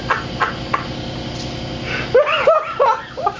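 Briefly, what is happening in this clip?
A man laughing.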